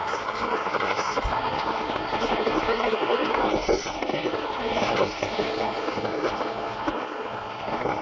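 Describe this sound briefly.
Tamiya Scania R620 radio-controlled model truck driving over loose gravel, its small motor and gears running with the tyres on stones.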